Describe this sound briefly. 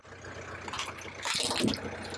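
Objects being crushed under a car tyre: four separate bursts of crushing noise.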